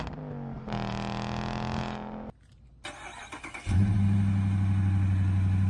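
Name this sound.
car engine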